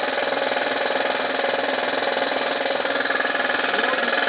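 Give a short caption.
Belt-driven piston air compressor running steadily, with the hiss of air from a paint spray gun coming and going as the trigger is worked.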